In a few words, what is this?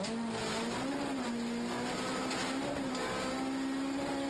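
rally car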